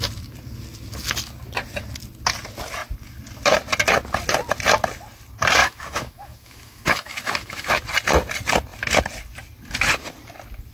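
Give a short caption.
Irregular knocks, scrapes and crunches of stones and mud being handled by hand while building a wall.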